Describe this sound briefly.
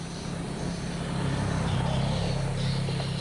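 Tropical forest ambience by a river: birds calling and insects buzzing over a steady background wash.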